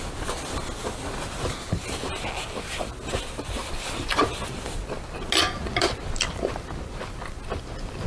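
Soft chewing with the mouth closed, then a metal fork clinks twice against a metal sheet pan about five and a half seconds in.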